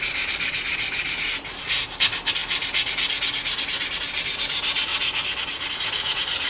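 400-grit sandpaper rubbed in quick, even back-and-forth strokes over the flat of a steel sashimi knife's blade. The scratching is roughening the mirror-polished face to a matte finish so that sliced fish will not stick to the blade.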